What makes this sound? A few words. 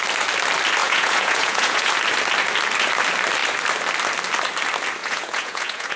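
applause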